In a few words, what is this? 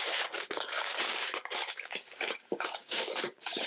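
packaging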